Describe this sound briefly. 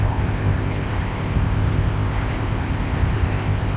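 Steady splashing of a park fountain's foaming water jets, mixed with a constant low hum of city traffic.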